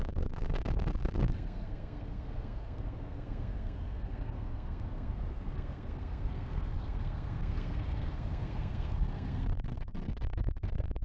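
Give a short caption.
Class 47 diesel locomotives' Sulzer twelve-cylinder engines working hard up front, heard from an open coach window with heavy wind rush on the microphone.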